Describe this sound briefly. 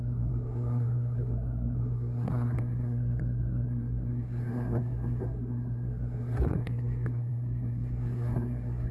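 Dishwasher running a wash cycle, heard from inside the tub: a steady hum of the circulation pump under the hiss of spraying water. A handful of sharp knocks stand out over it.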